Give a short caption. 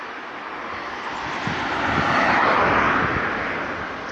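A passing vehicle.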